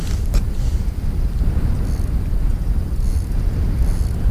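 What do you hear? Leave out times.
Wind buffeting an outdoor camera microphone, a loud low rumble with a couple of sharp clicks from handling.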